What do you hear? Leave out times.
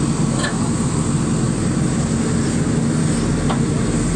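JCB 3DX backhoe loader's diesel engine running steadily, with a few short clicks.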